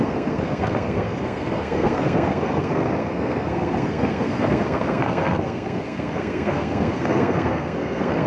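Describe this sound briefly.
Wind buffeting the microphone over the steady running noise of a moving road vehicle.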